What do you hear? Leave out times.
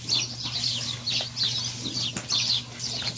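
Many small birds chirping continuously, a dense run of short high chirps over a steady low hum.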